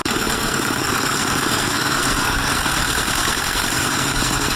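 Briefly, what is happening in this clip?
Single-cylinder diesel engine of a Kubota walking tractor running with a fast, even chug, its pitch shifting a little as it strains to pull a loaded trailer out of mud.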